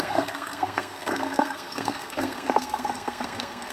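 Liquid gurgling and sloshing inside a large plastic bottle held close, a continuous run of small irregular bubbling sounds.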